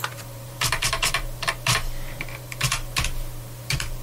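Computer keyboard typing: irregular key clicks that start just under a second in, over a faint low steady hum.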